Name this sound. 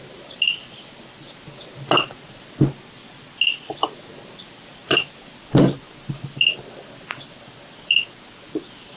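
spot welder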